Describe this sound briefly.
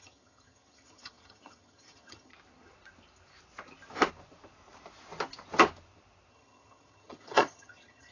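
Rubber ball seal of a Dometic 310 RV toilet being pressed and worked onto the edge of the bowl outlet.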